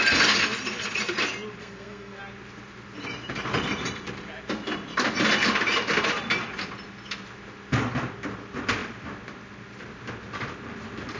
VEHMisc glass recycling truck 2022-07-04 TK SASSMKH8020
A glass recycling truck arrives, dumps a lot of glass into the truck, and then pulls away.
Microphones: Sennheiser MKH 8020 in SASS
Recorder: Zaxcom Maaxx